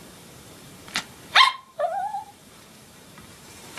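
Small dog barking once, sharp and loud, about one and a half seconds in, followed by a brief yip whose pitch wavers and falls.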